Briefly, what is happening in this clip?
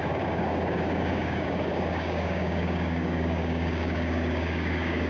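NHIndustries NH90 helicopter's twin turboshaft engines and main rotor running at full power as it lifts off and departs: a loud, steady rotor drone with engine whine.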